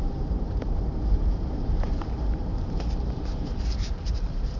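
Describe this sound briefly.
Jeep Grand Cherokee WJ with the 4.7-litre V8, heard from inside the cabin while driving: a steady low engine hum over road rumble. A few light ticks sound now and then.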